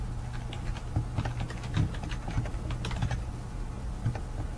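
Computer keyboard keys clicking in an irregular run of typing, over a steady low hum.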